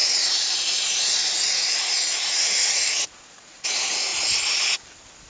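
Aerosol antiseptic wound spray hissing onto an elephant's wound: a long burst of about three seconds, a short pause, then a burst of about a second. The spray is applying medicine to a wound that is being treated.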